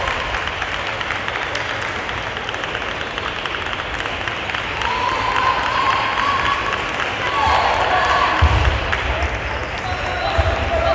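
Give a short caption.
Table tennis doubles rally: the celluloid ball clicks off paddles and the table.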